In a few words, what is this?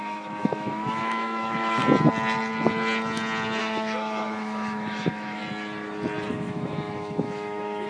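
model airplane engine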